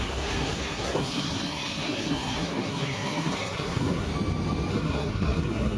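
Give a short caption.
Jet airliner's engines running loud.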